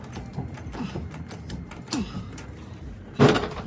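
Scattered light metallic clicks of hand tools worked on a car's front wheel hub, then about three and a half seconds in a single loud metal strike of a hammer on the hub.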